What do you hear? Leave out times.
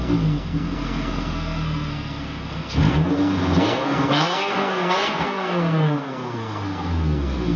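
Scion tC's four-cylinder engine.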